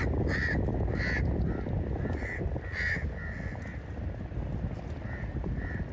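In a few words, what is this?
crow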